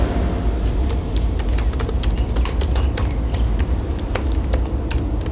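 Typing on a laptop keyboard: quick, irregular key clicks, several a second, starting about half a second in, over a low steady hum.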